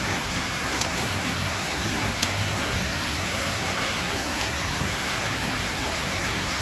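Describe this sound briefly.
Heavy rain mixed with hail falling steadily on hard ground, an even hiss with a few faint ticks.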